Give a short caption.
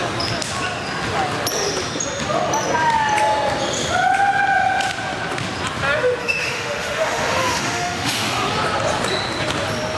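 Basketballs bouncing on a hardwood gym floor amid a continual hubbub of voices, echoing in a large gymnasium.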